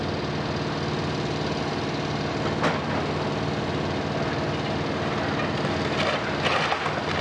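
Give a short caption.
Heavy diesel construction machinery running steadily while a long-front demolition excavator tears at a building.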